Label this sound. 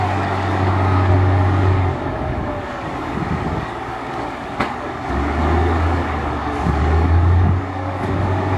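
diesel engine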